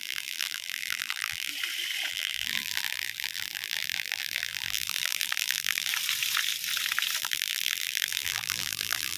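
Water gushing steadily from a pipe and splashing onto a stone slab while a plucked chicken is rinsed by hand under the stream.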